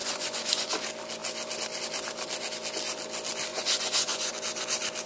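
Small brass wire brush scrubbing the die-cast metal base of a 1968–70 Hot Wheels redline car, a dry scratchy rasp of quick back-and-forth strokes, to clean off corrosion.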